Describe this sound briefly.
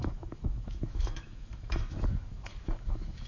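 Irregular metallic clanks and knocks from climbing a metal ladder stand, as feet and hands land on its rungs and rails, over a low rumble of handling.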